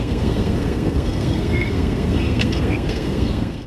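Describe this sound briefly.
Wind buffeting the microphone: a steady low rumble, with a few faint clicks.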